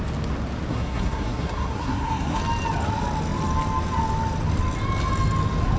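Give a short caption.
Harbour ambience: a steady low engine drone from boats on the water, with wind on the microphone.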